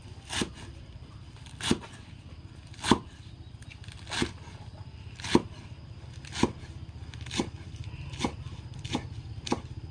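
Steel cleaver chopping leafy greens on a thick wooden chopping block: about eleven single chops a little over a second apart, coming quicker toward the end, over a steady low hum.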